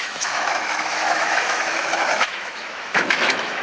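Skateboard wheels rolling on street asphalt, a steady rumble that cuts off abruptly about two and a half seconds in. A few sharp knocks of a board follow near the end.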